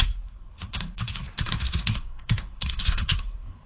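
Typing on a computer keyboard: quick, irregular runs of keystrokes that thin out just before the end.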